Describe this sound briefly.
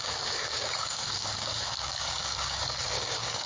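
Thin trickles of water falling down the mossy rock face of a nearly dry waterfall and splashing onto stones below. A steady, even hiss of low-flow water.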